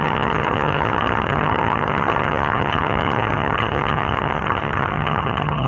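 Crowd clapping and applauding in a gym: a dense patter of many hand claps that thins out near the end.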